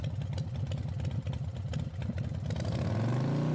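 Motorcycle engine idling with a fast, uneven beat, then revving up a little under two and a half seconds in and holding steady at higher revs.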